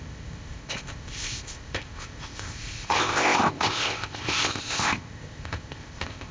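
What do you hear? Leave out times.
Toy packaging being handled.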